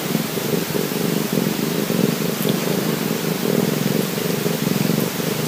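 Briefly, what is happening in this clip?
Domestic cat purring steadily and faintly.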